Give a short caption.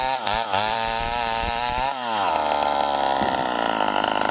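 Small two-stroke chainsaw at full throttle, ripping a log lengthwise into boards.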